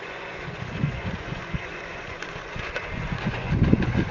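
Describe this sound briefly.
Fisher-Price bubble mower toy being pushed across grass, its little motor giving a faint steady whir.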